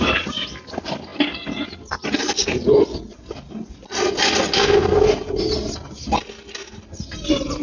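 Metal buckets knocking as they are lifted and set down on a tiled floor during mopping, with a couple of short calls and a sharp knock about four and a half seconds in.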